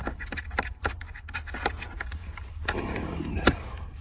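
Irregular small clicks and scrapes of a hand and an Allen wrench working at the screws on a car seat's mounting bracket, with one sharper click about three and a half seconds in.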